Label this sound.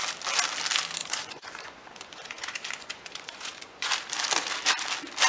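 paper bag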